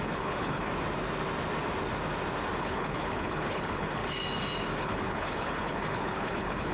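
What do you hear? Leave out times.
Interior running noise of a KiHa 200 diesel railcar under way through a tunnel: a steady drone of engine and wheels on rail.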